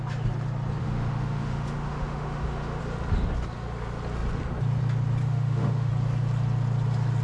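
Steady low engine drone of a fishing boat running at the fishing spot, growing louder and steadier about four and a half seconds in. A few light knocks and clatter on deck ride over it.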